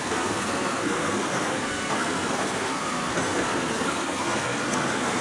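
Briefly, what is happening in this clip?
River water rushing steadily over rocky rapids.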